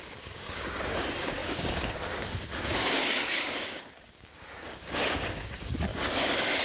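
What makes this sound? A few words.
snow scraping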